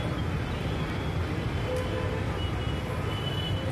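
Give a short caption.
Steady rushing of a flooded river in spate, a continuous low rumble and hiss of fast-moving water.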